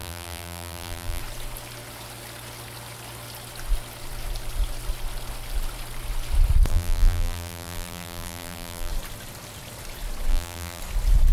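Wind buffeting the microphone: an uneven, gusty low rumble that drops away briefly, then comes back stronger about three and a half seconds in and again near the end, over a faint steady low hum. A single sharp click comes just past the halfway point.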